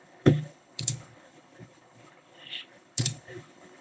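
Three sharp clicks, about half a second in, a second in and just past three seconds, with a few fainter ticks between: clicking at a computer desk.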